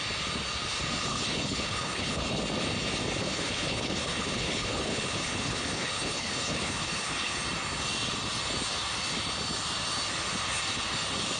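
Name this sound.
aircraft engine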